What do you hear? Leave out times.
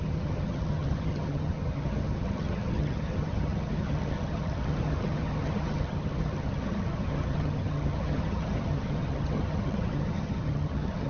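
Scania S500 truck under way at an even pace: a steady low rumble of its 13-litre straight-six engine and road noise.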